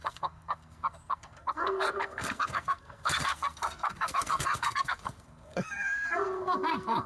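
Hens squawking and clucking in alarm as one is chased and grabbed in the pen, with a scuffle of sharp knocks and scrapes among the calls.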